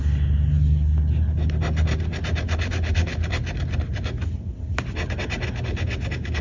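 Metal bottle opener scraping the coating off a scratch-off lottery ticket in rapid, even strokes, several a second, pausing briefly twice in the second half. A single sharp click comes about four and a half seconds in.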